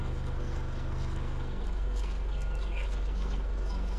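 Safari vehicle's engine running at crawling speed, a steady low hum that drops to a lower pitch about two seconds in. Birds call over it with short, repeated falling whistles.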